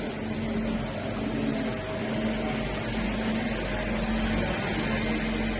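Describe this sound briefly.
Jewelry laser welder's water-cooling pump and fans running steadily during the machine's start-up self-check, while it fills with cooling water. It is a constant hum with a steady low tone that dips briefly now and then.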